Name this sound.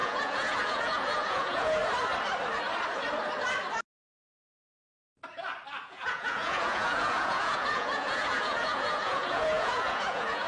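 human voice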